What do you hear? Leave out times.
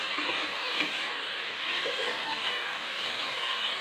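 Fiddlehead ferns and mustard greens sizzling in a pot as a spatula stirs them, with a few light knocks of the spatula against the pot.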